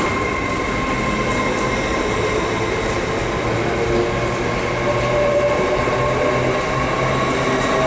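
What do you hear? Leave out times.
Hitachi Class 801 Azuma electric train pulling out of the station, its traction motors whining and rising in pitch as it accelerates, with steady high electrical whines over the rumble of the wheels. The train grows louder as the carriages roll past.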